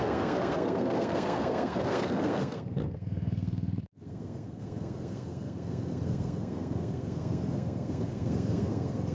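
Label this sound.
motorcycle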